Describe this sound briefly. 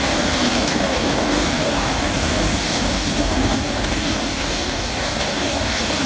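Empty autorack freight cars rolling past close by, their steel wheels running steadily on the rails.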